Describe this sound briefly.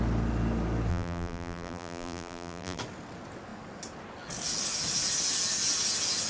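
A boat motor runs low and steady.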